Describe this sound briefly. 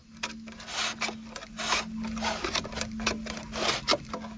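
Metal lid of a gallon paint can being pried up with a screwdriver worked around the rim: a rapid, irregular run of scraping clicks and creaks.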